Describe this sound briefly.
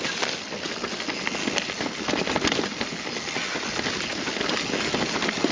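Mountain bike being ridden down a rough dirt trail: a steady rush of tyre and trail noise with constant rattling and clattering from the bike over bumps.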